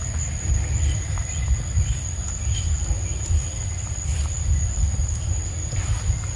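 Steady high-pitched insect drone in two thin unbroken tones, over a low rumble, with a few faint ticks and chirps scattered through.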